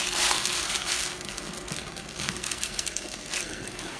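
Wax paper crinkling and rustling under hands pressing and working around the wrapped taffy. It dies down after about a second into a few soft handling noises.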